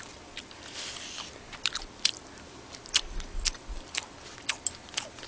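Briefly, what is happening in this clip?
Close-miked chewing: a woman eating with her mouth full, making many small wet mouth clicks and smacks, with a few soft low thumps.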